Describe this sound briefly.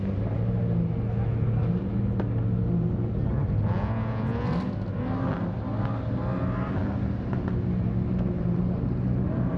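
Car engines revving hard as drift cars slide around a cone course, the revs climbing and falling again and again.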